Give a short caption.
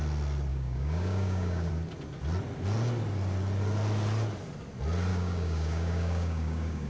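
A 4x4's engine revving up and falling back again and again, several times over.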